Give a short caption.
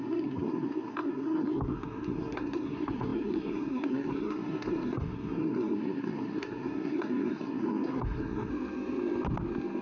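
Underwater ambience in a shallow river.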